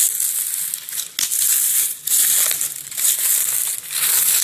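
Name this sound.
footsteps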